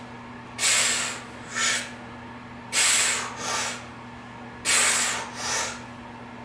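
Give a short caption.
Hard breaths through the nose, one resistance band curl rep at a time.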